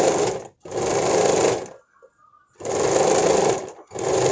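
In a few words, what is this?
sewing machine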